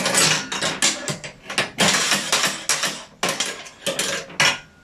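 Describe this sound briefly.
Bryans Elevenses Allwin-style penny slot machine being played: a penny put in the slot and the ball flicked round the dial with the lever, giving metallic clicking and rattling from the coin and ball mechanism. The clatter comes in bursts one after another with short pauses.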